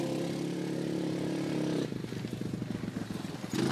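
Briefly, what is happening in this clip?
Honda Recon ATV's single-cylinder four-stroke engine revving up and down again and again as it is ridden, its pitch rising and falling, with loud scraping stretches mixed in.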